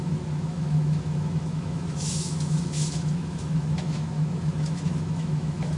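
Granulated sugar poured from a carton into a glass beaker: two short hisses of pouring grains about two seconds in, with a few light clicks, over a steady low hum.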